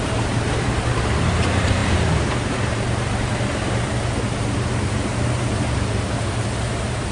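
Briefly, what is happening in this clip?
Steady rushing roar of a waterfall cascading down a steep rock face.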